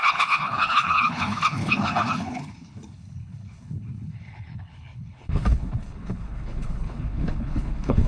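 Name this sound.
tyre squeal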